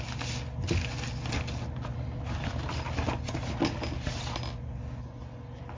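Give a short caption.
A plastic poly mailer being ripped open and rustled, with a few sharp clicks.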